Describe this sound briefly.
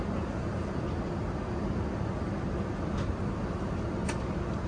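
Steady cabin noise of an Airbus A380 in cruise: an even rush of airflow and engine noise, strongest in the low range, with a few faint light clicks.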